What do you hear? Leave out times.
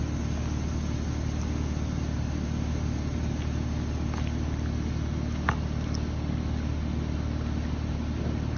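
A steady low mechanical hum, with a few faint clicks scattered through it.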